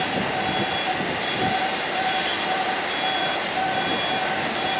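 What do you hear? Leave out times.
Airbus A330 airliner under pushback by a tow tractor: a steady jet whine over a broad rushing noise, with faint evenly pulsing beeps.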